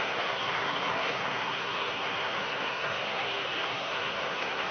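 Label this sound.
dump truck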